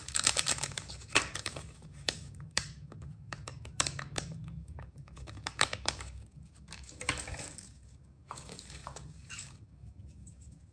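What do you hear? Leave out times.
Plastic candy and toy wrappers crinkling and tearing as they are handled and opened, with small clicks and taps of hard plastic toy parts and egg shells. The sound is irregular.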